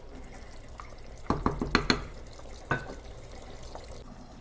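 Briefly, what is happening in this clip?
Pot of red lentil stew (misir wot) bubbling at a boil.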